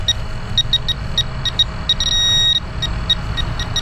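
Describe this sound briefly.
Handheld metal-detecting pinpointer beeping in quick pulses as it is probed through a pile of dug soil, the pulses running together into a steady tone at times: it is signalling a metal target still in the dirt. A low rumble of the dirt and gloves being handled runs underneath.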